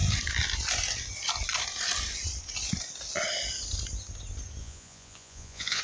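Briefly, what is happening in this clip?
A knife blade cutting and crunching into the tough husk of a ripe cacao pod.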